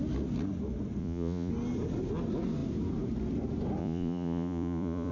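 Sport motorcycles riding past at close range, their engines revving up and down, with one holding a steady note near the end.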